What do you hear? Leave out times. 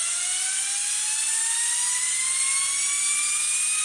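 A bearing spun by the jet from a compressed-air blow gun.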